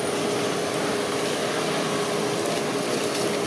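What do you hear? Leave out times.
Steady drone of a running motor-vehicle engine.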